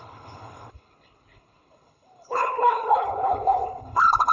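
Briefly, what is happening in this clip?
Zebra dove cooing.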